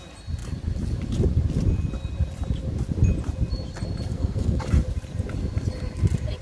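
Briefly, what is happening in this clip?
Wind buffeting the phone's microphone.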